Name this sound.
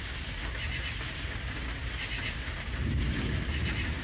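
crickets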